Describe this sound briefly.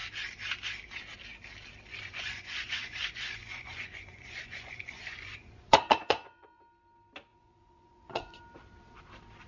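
Scraping and rubbing strokes of grimy hydraulic valve parts being scrubbed clean: a long run of quick rasping strokes with short squeaks.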